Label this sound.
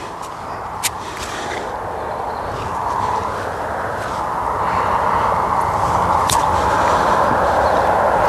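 golf club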